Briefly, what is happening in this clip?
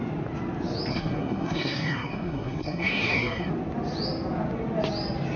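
Kittens mewing.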